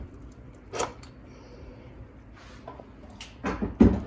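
Pressure cooker lid being twisted loose and lifted off the pot: a handful of sharp clicks and knocks of the lid against the rim, the loudest near the end.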